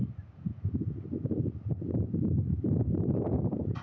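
Wind buffeting a phone's microphone: an irregular, gusting low rumble that grows stronger in the second half.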